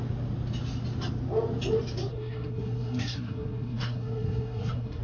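A plastic gold pan being dipped and worked in a tub of muddy water, with scattered drips, splashes and light knocks of plastic on plastic over a steady low hum. A short two-part sound comes about one and a half seconds in.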